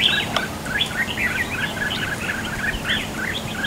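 Red-whiskered bulbul calling: a quick, unbroken run of short chirping notes, several a second.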